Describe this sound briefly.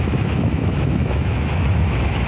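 Steady wind noise buffeting the microphone, mixed with the wash of sea water in the shallows.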